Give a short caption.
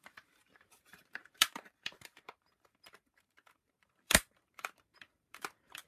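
Irregular clicks, taps and sharp knocks of hard plastic vacuum-cleaner nozzle parts being handled during disassembly.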